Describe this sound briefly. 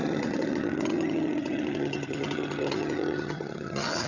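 Husqvarna 390 XP two-stroke chainsaw cutting up a felled teak tree.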